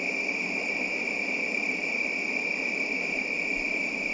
Nelson Dewey State Park - Evening chirps and trains
recorded at cart-in campsite D on my Olympus LS-10S